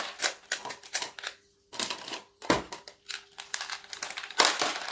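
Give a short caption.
Crackling and crinkling of a thin, flexible clear plastic orchid pot being gripped and tilted while tweezers pick chunks of bark substrate from the base of the stem, in bursts with short pauses.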